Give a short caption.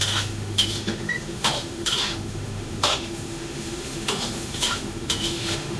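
Water spinach sizzling as it is stir-fried in a wok.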